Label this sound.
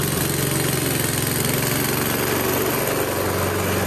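lawn mower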